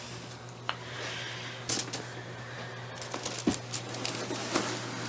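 Cloth rustling with scattered light clicks and knocks as a doll in a soft sleeper is handled and settled into a fabric-lined wicker basket.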